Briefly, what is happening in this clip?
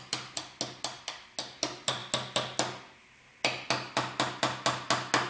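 A small wrench used as a hammer taps the back of a metal blade wedged under a 3D print to chip the print off the printer's build plate.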